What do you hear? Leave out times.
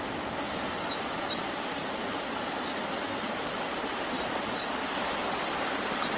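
Steady rushing of a mountain stream's running water, with a few faint high chirps scattered through it.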